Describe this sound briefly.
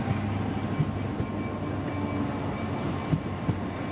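High Speed Train passing close by.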